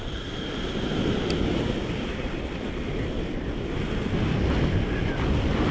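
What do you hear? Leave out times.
Airflow of a paraglider in flight buffeting an action camera's microphone.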